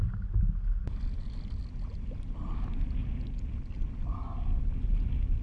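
Water sloshing and lapping against a kayak hull, with a steady low rumble of wind on the microphone.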